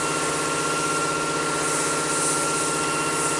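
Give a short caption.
Aerosol can filling line running: a steady machine hum with constant high whining tones, broken by a couple of short hisses.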